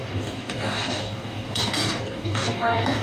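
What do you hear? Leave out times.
A metal spatula stirring and scraping chopped chicken intestines around a wok, with the cooking liquid sizzling underneath and several sharp knocks of the spatula against the pan.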